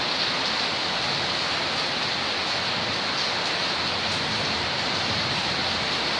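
A steady, even hiss of noise, with no breaks and no strokes standing out.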